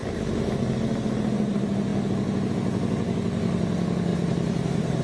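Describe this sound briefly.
Chevrolet Avalanche 2500's 8.1-litre (496 cubic inch) Vortec V8, fitted with aftermarket cylinder heads and camshaft, idling through its exhaust.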